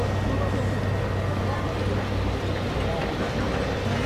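Indistinct, distant voices of people talking, over a steady low hum.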